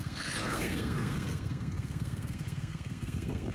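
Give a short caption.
Dirt bike engine idling close by with a steady, rapid low pulse.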